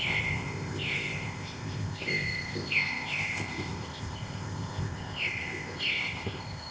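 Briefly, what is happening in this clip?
A bird calling over and over: short downward-slurred notes, mostly in quick pairs and threes, over a low steady background rumble.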